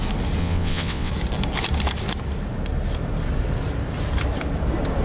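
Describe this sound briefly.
Road and engine rumble inside a moving car, heard from a dashboard camera.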